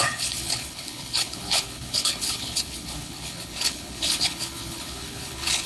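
A metal spoon stirs and scrapes onions and masala around a stainless steel frying pan, with irregular clinks and scrapes, the loudest just after the start. Under it is the low sizzle of the spices and onions frying.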